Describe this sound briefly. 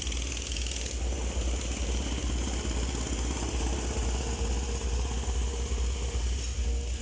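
Go-kart engines running as the karts drive round the track.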